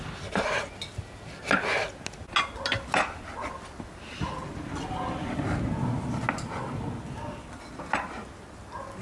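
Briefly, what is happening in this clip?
Kitchen knife slicing a cucumber, each cut ending in a sharp knock of the blade on a wooden cutting board.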